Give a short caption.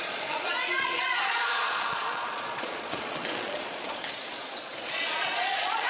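Basketball being dribbled and bounced on an indoor court during a game in a sports hall, with voices of players and spectators calling throughout.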